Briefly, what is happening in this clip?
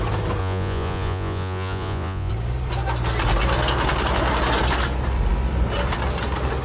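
Heavy diesel construction machinery, bulldozers and dump trucks, running continuously.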